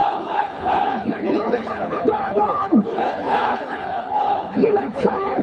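Political slogan-shouting: a man shouts short slogans into a handheld microphone over a loudspeaker, and a crowd shouts along with him in a steady, unbroken run of loud voices.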